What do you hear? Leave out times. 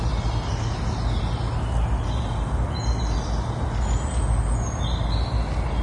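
Small birds chirping and twittering in many short, repeated calls over a steady low background rumble.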